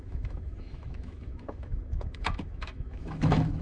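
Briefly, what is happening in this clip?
Sailboat's anchor windlass being worked by hand at the bow.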